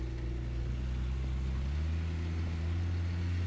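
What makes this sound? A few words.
truck engine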